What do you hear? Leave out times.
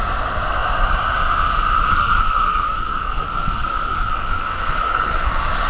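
Riding a bicycle along a roadside cycle path: wind rumbling on the camera microphone under a steady high-pitched hum, with traffic on the adjacent road passing and swelling a little a couple of times.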